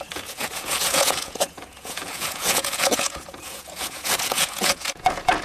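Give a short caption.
A knife cutting through a cabbage head on a wooden chopping board with uneven crunching cuts.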